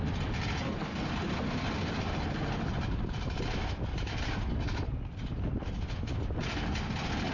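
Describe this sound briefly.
Steady rumbling road noise of vehicles in motion, with a constant low rumble and fluttering noise but no clear engine tone: wooden race carts rolling down the street, heard with wind on the microphone.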